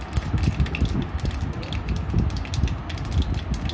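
Mustard seeds spluttering in hot oil in an aluminium kadai: quick irregular pops and crackles over a low rumble.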